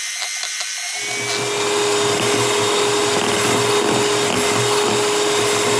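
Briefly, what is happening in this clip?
Electric hand mixer whipping cream in a stainless steel bowl.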